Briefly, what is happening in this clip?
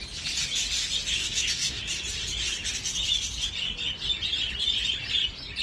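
A flock of budgerigars in an aviary chattering continuously, many overlapping chirps and warbles at once.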